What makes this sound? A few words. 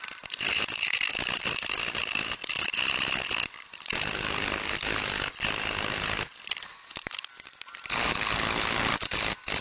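file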